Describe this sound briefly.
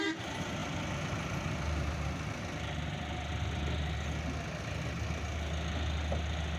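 Massey Ferguson 385 tractor's diesel engine running steadily as it drives down off a low-bed trailer.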